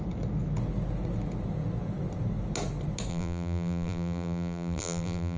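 Sharp clicks and taps from a Panasonic Lumix GH5 camera body being handled, with fingers working at the small doors and flaps on its side. Faint ticks come first, then four distinct clicks in the second half, over a low steady hum.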